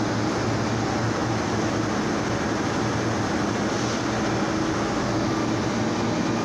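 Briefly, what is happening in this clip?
Steady, loud industrial rumble of an overhead ladle crane running in a steel mill, with a constant low hum and no distinct impacts.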